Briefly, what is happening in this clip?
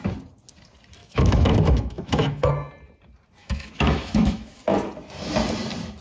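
A dog rummaging with its head in a wooden kitchen cupboard: irregular knocks and bumps against the shelf and the things on it, with rustling and sniffing in between.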